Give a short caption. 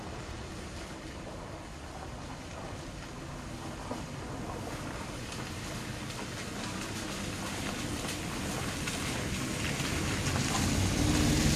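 Nissan minivan driving slowly through water-filled potholes on an unpaved road, tyres sloshing through the puddles over the engine's running.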